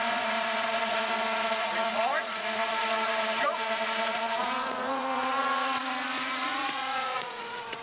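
Quadcopter drone hovering close by, its propellers giving a steady buzz of several tones at once; the pitch shifts slightly in the middle, and the buzz cuts off about seven and a half seconds in, leaving a quieter background with a few sharp clicks.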